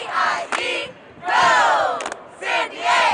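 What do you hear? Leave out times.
A small group of young women's voices yelling short cheers together in repeated bursts, with hand claps between them, in a large, nearly empty arena.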